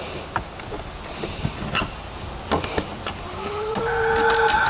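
Scratching, rubbing and scattered knocks from an earbud microphone brushing against clothing as it is handled. In the last second and a half a steady pitched sound, rising slightly, is held under the knocks.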